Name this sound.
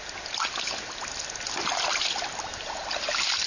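water splashing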